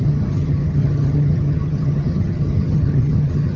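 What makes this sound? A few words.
pencil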